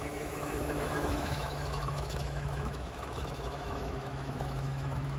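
HO-scale Athearn Blue Box F7 model locomotive running on the track, hauling a train of freight cars: a low motor-and-gear hum over the rattle of the wheels on the rails. The hum drops away and comes back a couple of times as the train moves along.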